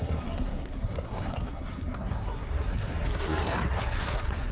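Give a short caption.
Wind rumbling on the microphone over small waves lapping and washing against the rocks.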